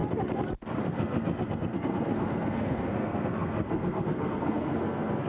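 Engine running loudly and steadily with a fast pulsing beat, cut off for an instant about half a second in.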